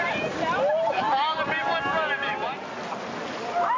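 A crowd of people shouting and shrieking over one another as they wade into cold water, with wind and water noise beneath.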